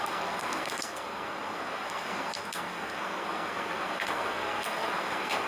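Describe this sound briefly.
Zebra mantis shrimp shell being peeled apart by hand: scattered small sharp clicks and crackles as the shell plates snap and pull away from the raw meat, over a steady background hiss.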